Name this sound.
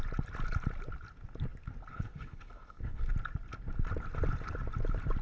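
sieve washing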